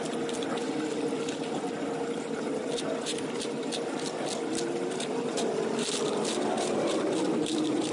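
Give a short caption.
Sulcata tortoise biting and crunching crisp romaine lettuce leaves.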